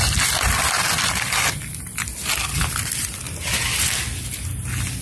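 Dry fallen coffee leaves crackling and rustling as a hand rakes through the leaf litter. The crackles are busiest in the first couple of seconds, then fainter and more scattered.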